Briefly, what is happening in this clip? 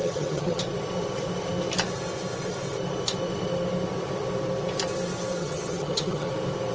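CO2 fractional laser unit running with a steady hum.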